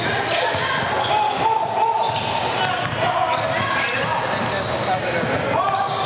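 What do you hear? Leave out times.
Game sounds on a hardwood basketball court in a large gym: voices of players and onlookers echoing in the hall, with a basketball bouncing off the floor.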